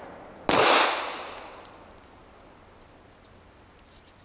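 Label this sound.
gunshot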